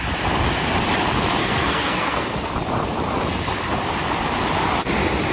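Gulf surf washing in and breaking at the shoreline, a steady rushing noise, with wind buffeting the phone's microphone.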